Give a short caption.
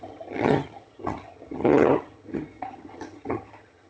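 Akita Inu dogs gnawing on frozen raw marrowbones.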